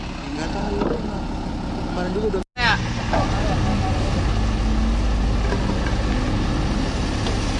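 Heavy diesel engine of a rough-terrain crane running steadily, getting louder and deeper about three and a half seconds in. Crew voices are heard over it.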